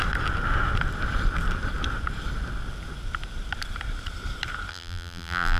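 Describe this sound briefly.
Skis sliding and scraping over snow with wind buffeting the microphone, a steady hiss with a few sharp clicks.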